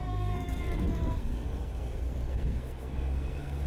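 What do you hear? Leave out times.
Low, gusty rumble of wind buffeting an action camera's microphone on a moving electric unicycle.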